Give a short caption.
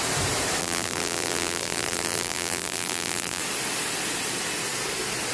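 Steam locomotive sounds.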